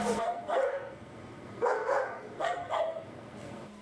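Puppies yipping and barking: several short calls in the first three seconds.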